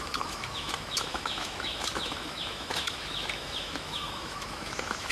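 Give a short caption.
Close, wet eating sounds as watermelon is bitten and chewed: scattered sharp clicks and smacks. Behind them a bird calls a quick series of about nine short, high, falling notes.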